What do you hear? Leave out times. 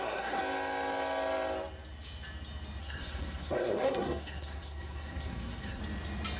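Union Pacific diesel locomotive's horn sounding a long blast.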